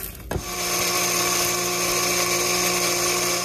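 Roasted whole spice seeds rattle briefly as they are spooned into a plastic blender cup. About half a second in, a Magic Bullet blender motor starts and runs with a steady whir, grinding the seeds to powder.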